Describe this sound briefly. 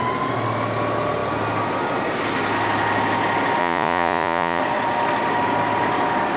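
Fire engine siren rising and falling in long, slow glides.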